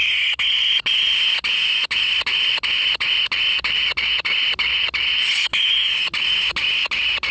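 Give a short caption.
Kingfisher nestlings giving continuous harsh, rapidly pulsed, high-pitched begging calls.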